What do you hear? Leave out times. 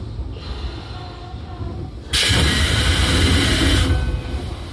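Inside a Toei 5300 series subway car.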